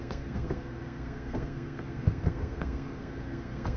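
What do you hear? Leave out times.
Typing on a computer keyboard: a scattered, irregular run of keystroke clicks over a steady low hum.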